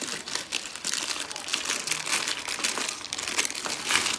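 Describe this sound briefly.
Thin clear plastic packaging bag crinkling and rustling in irregular crackles as hands pull it open and slide a flexible tripod out of it.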